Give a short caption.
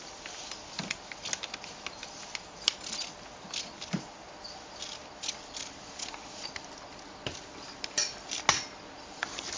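Newspaper crinkling and rustling under an indigo snake as it moves over the paper, strikes and starts swallowing a mouse, with scattered sharp clicks and scrapes.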